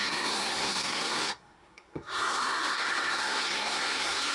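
Aerosol can of Reddi-wip whipped cream spraying in two long bursts with a short break about one and a half seconds in.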